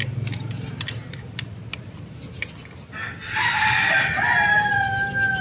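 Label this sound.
rooster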